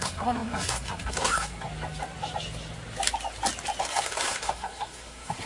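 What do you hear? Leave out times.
Chickens clucking in long runs of short, rapid calls.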